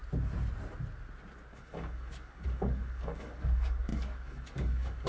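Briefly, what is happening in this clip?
People crawling through a tight rock passage, with knees, hands and shoes scuffing and knocking on the rock and gritty floor. Irregular low thumps and scrapes.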